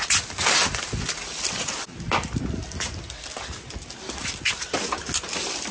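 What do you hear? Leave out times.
Plastic grocery bags rustling as they are handled on a concrete porch, with scattered sharp knocks as items are set down.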